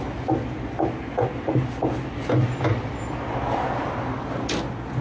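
Plastic wash basket of a MABE top-loading washer knocking against the outer tub as it is worked by hand: about seven dull knocks in the first three seconds, then a single sharper click near the end, over a steady low hum.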